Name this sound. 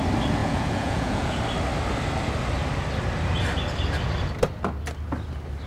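car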